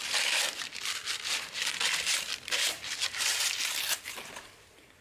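Hands crinkling and rustling something, in a run of short noisy bursts that die away about four and a half seconds in.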